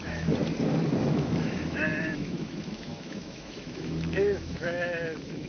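Rain falling steadily, with a man's quavering voice singing drawn-out hymn notes about one and a half seconds in and again near the end.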